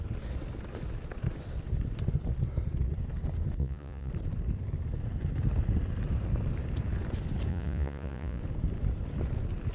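Steady wind noise on a chest-mounted GoPro's microphone as a Cannondale Jekyll full-suspension mountain bike rolls down a dirt singletrack, with scattered small clicks and rattles from the tyres and bike over the trail.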